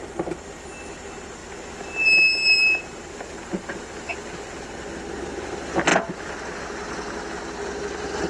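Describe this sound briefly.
Flat-towing rig of a Suburban pulling a Jeep Wrangler on a tow bar, heard at the rear hitch as it drives off.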